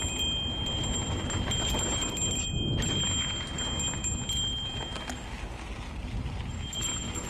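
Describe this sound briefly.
Mountain bike rolling along a dirt trail: rumbling tyre and wind noise.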